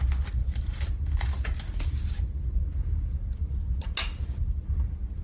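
Rustling handling noise, then a sharp click about four seconds in and a smaller one near the end, as a hand works the linkage rods on the powerhead of a Hidea 9.8 outboard that is not running.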